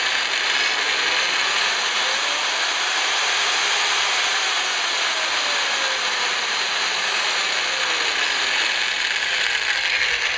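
Northern Tool double-auger electric mortar mixer running unloaded in its low gear, with no augers fitted: a steady brushed-motor whir. Its whine rises in pitch over a couple of seconds as the motor speeds up, then slowly falls back as it slows down.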